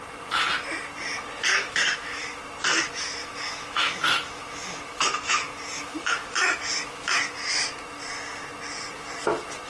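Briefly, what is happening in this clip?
A baby giving short put-on coughs over and over as a way of 'talking', about a dozen and a half at uneven spacing, some in quick pairs.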